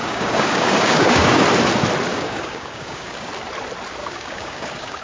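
Ocean surf: one wave of rushing noise swells up and dies away over about three seconds, leaving a fainter steady wash.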